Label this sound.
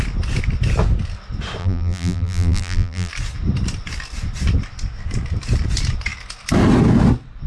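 spray can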